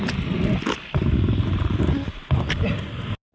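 A man's breathy, rasping laughter, with a few sharp knocks. The sound drops out briefly near the end.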